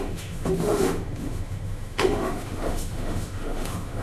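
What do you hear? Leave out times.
Wooden spatula stirring and scraping boiled taro pieces through thick, wet masala in a heavy black cooking pot, in a run of irregular rasping strokes.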